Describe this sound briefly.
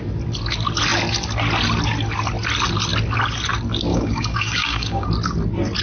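Water splashing and trickling in a plastic bathtub as hands scoop water over and scrub a baby monkey, in uneven splashes and drips.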